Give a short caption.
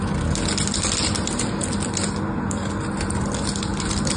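A craft knife blade scoring and cutting into a bar of soap: scratchy, crackling strokes that come in bursts, with small sharp clicks, over a steady low hum.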